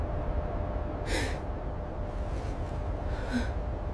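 A large ape breathing heavily: a sharp breathy exhale about a second in and a softer one near three and a half seconds, over a steady low rumble.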